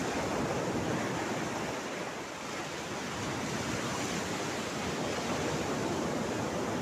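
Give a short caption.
Mediterranean Sea waves breaking and washing over a flat rock shoreline, a rushing surf that swells and eases in slow surges.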